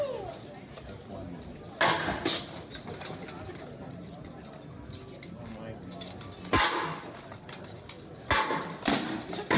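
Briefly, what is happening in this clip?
Steel swords striking plate armour, helmets and shields in an armored combat bout: sharp metallic clanks that come irregularly, sometimes single and sometimes in quick flurries of several blows, with short lulls between exchanges.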